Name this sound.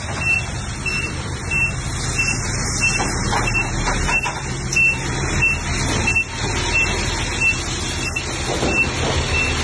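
heavy machinery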